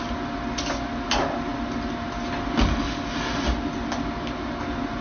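Metal tongs and a spoon clicking and scraping against a skillet, a handful of light clicks with a duller knock about three seconds in, over a steady appliance hum.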